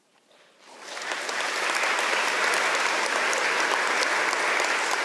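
Audience applause breaking out about a second in after a brief silence, rising quickly and then holding steady.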